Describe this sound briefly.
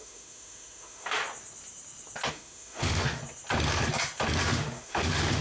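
Light clicks and knocks as the Yamaha RD350 is handled.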